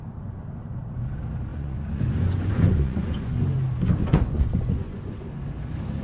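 Off-road truck engine running under varying throttle, its note getting louder and shifting in pitch around the middle, with a few sharp knocks and clunks.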